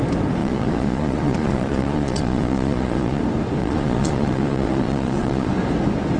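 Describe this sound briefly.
Steady cabin noise inside an Airbus A320 in flight, heard from a window seat: an even, deep roar of the engines and the airflow over the fuselage.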